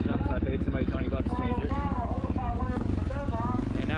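Honda XR600R's big single-cylinder four-stroke engine running at low revs as the bike rolls slowly, with a voice talking over it.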